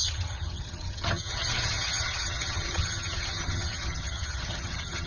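Paratha frying in oil on a flat nonstick tawa: a steady sizzling hiss. A sharp tap just over a second in, as the spatula works the bread, after which the sizzle holds at an even level.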